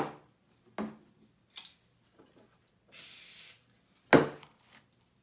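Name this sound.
spray can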